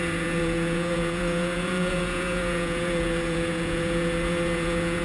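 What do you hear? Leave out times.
Snowmobile engine running steadily while riding along a trail, heard close up from the handlebars.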